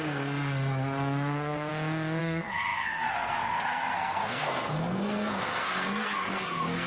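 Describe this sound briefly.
Rally cars at speed in a series of short cuts: engines revving up and down through the gears, with tyres squealing as a car slides.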